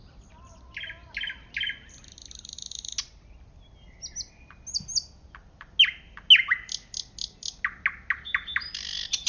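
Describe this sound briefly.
Nightingale singing: phrase after phrase of fast repeated sharp notes, a few clear slurred whistles and harsh buzzing rattles, with short pauses between phrases.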